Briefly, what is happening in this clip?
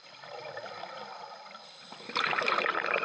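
Scuba diver breathing through a regulator, heard close up underwater.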